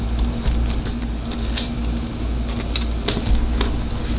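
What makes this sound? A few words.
scissors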